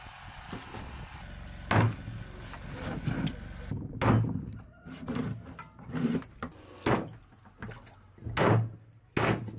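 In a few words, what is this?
knocks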